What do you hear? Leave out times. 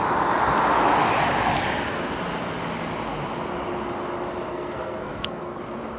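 Cars passing one after another on a wet road, each a swell of tyre hiss that rises and fades as it goes by, about five in all.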